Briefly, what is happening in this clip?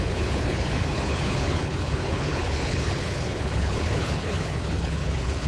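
Norfolk Southern intermodal freight train rolling past, its cars making a steady, heavy rumble on the rails.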